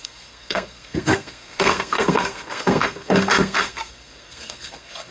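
A plastic 5-gallon bucket being handled and tipped onto its side on a workbench: a string of knocks and thumps from about a second in until about four seconds in, then only faint small ticks.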